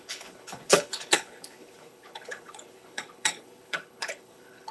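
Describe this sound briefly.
Kitchenware clinking and tapping as the last of the sugar is scraped from a container into a Ninja blender jar: scattered sharp taps.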